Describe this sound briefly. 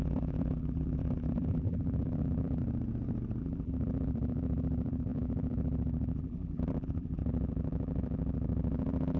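Triumph Scrambler 1200 XC's 1200 cc parallel-twin engine running under way on the road.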